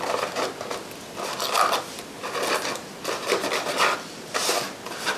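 Sheer ribbon being pulled and tied into a bow around a small cardstock box: irregular rustling and rubbing as the ribbon slides over the paper, with sharper swishes about one and a half seconds in and near the end.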